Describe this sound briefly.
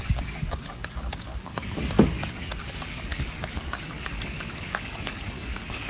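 Golden snub-nosed monkey chewing fruit close up: irregular clicks and smacks from its mouth, with a few dull thumps.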